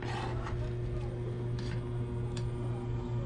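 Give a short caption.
Kitchen knife tapping and scraping on a wooden cutting board, a handful of separate knocks as chopped red onion is gathered up, over a steady low hum.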